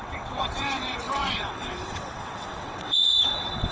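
One short, shrill referee's whistle blast a little after three seconds in, the loudest sound here, over faint distant shouting from the players.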